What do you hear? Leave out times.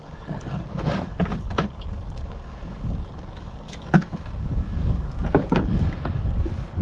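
Gear being handled on a plastic kayak: irregular knocks and clunks as the lid of a live-bait bucket is opened and a bait fish is dipped out with a small hand net, over a low rumble.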